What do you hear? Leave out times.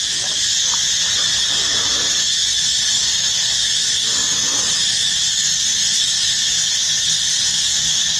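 Steady high-pitched drone of an insect chorus, unchanging throughout.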